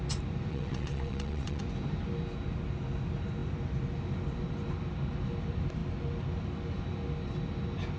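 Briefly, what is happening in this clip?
Steady cabin noise inside an Airbus A320 on the ground: an even low rumble with a few steady humming tones over it.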